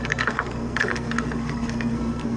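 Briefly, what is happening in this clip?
Hands scraping and pushing loose clay soil into the gap around a buried plastic bucket.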